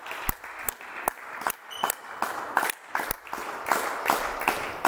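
Spectators applauding in a sports hall, the separate claps of a small crowd, growing denser toward the end: applause for the point that wins the badminton match.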